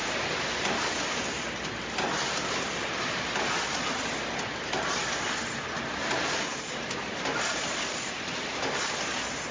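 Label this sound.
packaging machine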